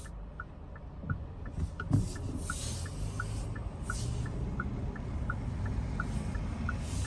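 Car turn-signal indicator ticking steadily, about three ticks a second, heard inside the cabin over the low rumble of the car rolling slowly on wet pavement, with a few brief swishes.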